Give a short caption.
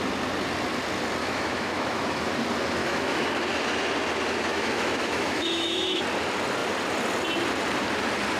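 Steady traffic noise from a busy multi-lane road, cars and vans passing.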